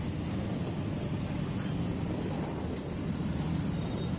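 Several motor scooters' engines running together in a slow-moving pack of riders. The sound is a loud, steady rumble with no single event standing out.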